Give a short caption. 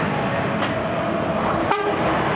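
Busy street noise.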